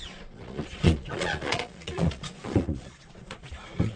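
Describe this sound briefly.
Irregular knocks and clunks of someone moving about inside a sailboat's cabin and handling tools and gear, with about four or five louder thumps spread through the sound.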